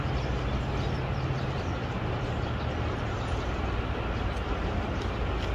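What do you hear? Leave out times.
Outdoor city ambience: a steady low rumble of distant traffic, with faint short bird chirps above it.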